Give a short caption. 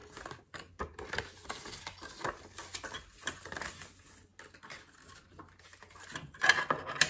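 A folded paper cassette insert rustles as it is handled, along with clear plastic cassette cases being handled.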